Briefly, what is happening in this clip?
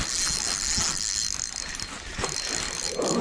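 Spinning reel being cranked to bring in a hooked bass, its gears whirring in four stretches with short pauses between them.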